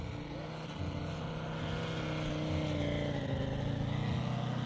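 Five-cylinder Valach VM-250 radial engine of a half-scale model Bücker Jungmeister biplane running at flying power on a low pass, growing louder over the first few seconds and then holding steady.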